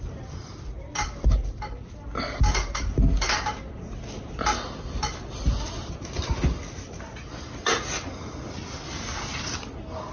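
Broken sheetrock being snapped and pulled out of a ceiling by hand along knife-scored lines: an irregular series of cracks and knocks, some with dull thumps, the loudest about two and a half seconds in.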